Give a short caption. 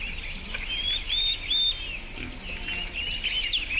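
Countryside birdsong.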